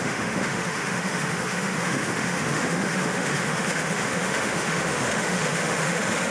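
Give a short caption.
New Holland TF46 combine harvester running while cutting barley: a steady engine and machinery drone with a constant whine, growing a little louder as the machine comes close.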